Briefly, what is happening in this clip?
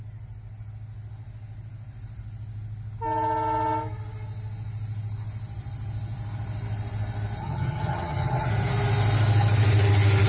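A WDG-4 diesel-electric locomotive, with its EMD 16-cylinder two-stroke engine, approaches and passes close, its engine drone growing steadily louder.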